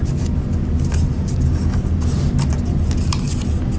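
Construction paper rustling and crinkling in the hands as folded paper petals are worked around a plastic straw, with one sharp click about three seconds in, over a steady low hum.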